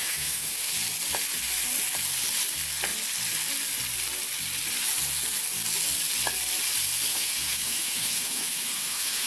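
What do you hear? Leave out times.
Chopped green capsicum and potato frying in onion-tomato masala in a nonstick pan: a steady sizzle under the rhythmic scrape and push of a wooden spatula stirring, with a few light clicks.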